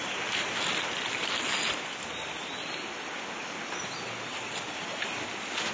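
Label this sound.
ambience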